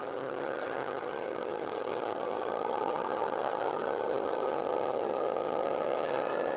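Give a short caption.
Racing jet boat engines running at high revs as the boats speed past.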